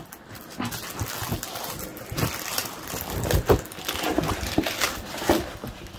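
Soft crinkling and rustling of a diamond painting canvas and its sticky plastic cover film being handled, a run of small irregular crackles.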